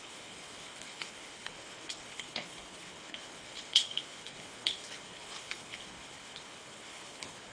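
Scattered small plastic clicks and taps as a Beyblade part is worked out of its plastic packaging, irregular rather than steady, with the sharpest click about four seconds in.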